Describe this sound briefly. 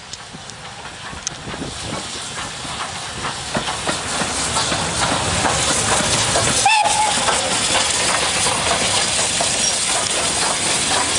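A double-headed steam train passes close by.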